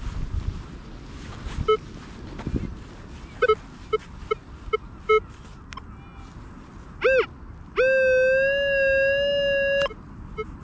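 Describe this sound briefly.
Minelab Vanquish 540 metal detector giving a string of short beeps as the coil is swept.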